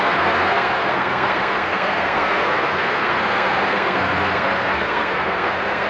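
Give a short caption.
Opera house audience applauding, a long, steady ovation with no orchestra or singing.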